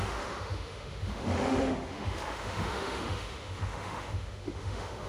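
Small waves of a calm sea washing on a pebble shore, with wind rumbling on the microphone.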